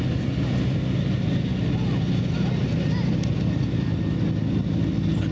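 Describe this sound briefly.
Crowd chatter in the open air.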